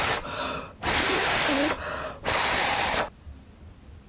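A person blowing hard on the back of her hand three times, long breaths of air close to the microphone, to dry a swatch of liquid eyeliner. The blowing stops a little after three seconds.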